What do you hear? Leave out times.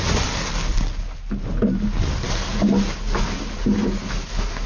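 Chickens clucking.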